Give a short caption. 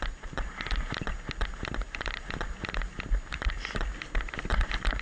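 Radio-controlled model plane heard from its own on-board camera during take-off and low flight.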